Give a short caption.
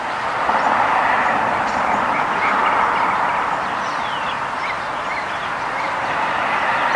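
Outdoor ambience: small birds chirping.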